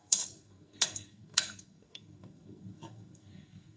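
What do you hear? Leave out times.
Metal spoon clinking against the sides of a stainless steel pot while stirring gulab jamuns in sugar syrup: about five sharp clinks spread unevenly.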